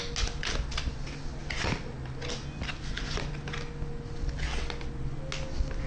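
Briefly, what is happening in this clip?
Oracle cards being dealt off a hand-held deck onto a tabletop: an irregular run of light slaps and flicks of card stock as the piles are laid down.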